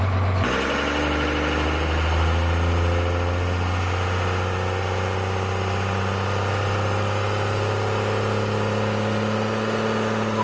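Ford Super Duty pickup's turbo-diesel engine revving up about half a second in, then held at high revs with the pitch slowly climbing as it builds for a burnout.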